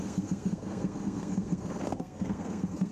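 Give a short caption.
Steel runners of a DN ice yacht rumbling and hissing over hard, smooth lake ice as the boat sails at speed, heard from on board. The sound is loud and steady, swelling and easing a little.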